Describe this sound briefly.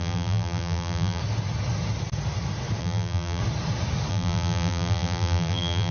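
Loud, steady low mechanical rumble with a hiss over it, running without a break.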